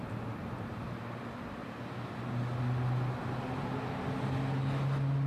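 EP09 electric locomotive approaching with a passenger train. Its low hum grows louder from about halfway through, the tone rising slightly in pitch as it nears.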